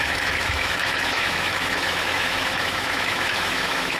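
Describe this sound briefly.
Raw pieces of country chicken sizzling in hot oil with fried onions, a steady frying hiss.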